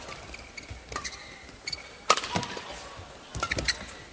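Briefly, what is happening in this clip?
Badminton rackets striking a feathered shuttlecock during a doubles rally.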